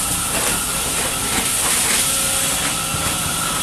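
Steady machinery noise of a tuna longliner's deck, with a few sharp knocks from work on the deck, the loudest about two seconds in.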